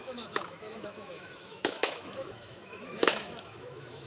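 Four sharp hand slaps from kabaddi players during a raid: one about half a second in, a quick pair near two seconds, and the loudest a little after three seconds, with faint voices in the background.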